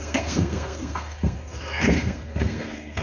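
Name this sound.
footsteps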